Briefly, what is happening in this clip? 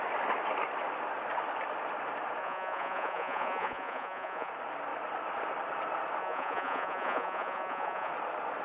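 Fishing boat's engine running, a steady, unchanging drone.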